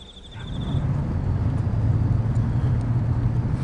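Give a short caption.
A quiet rural evening with a steady high insect trill.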